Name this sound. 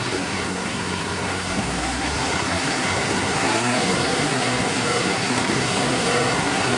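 truck engine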